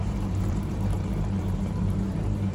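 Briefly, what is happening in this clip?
Thick onion-tomato paneer gravy simmering and bubbling in a pan on the stove, over a steady low hum.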